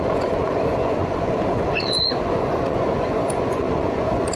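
Steady riding noise from a RadMini fat-tyre electric bike cruising on pavement: a continuous hum of tyres, motor and breeze. One short, high, rising chirp about two seconds in.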